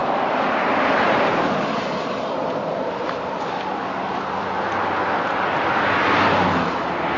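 Road traffic passing close by: tyre and engine noise from cars swells and fades several times, with one car going past near the end.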